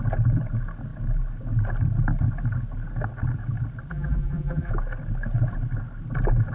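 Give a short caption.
Water sloshing and slapping against the hull of a Hobie Adventure Island sailing kayak under way, with frequent irregular knocks and splashes.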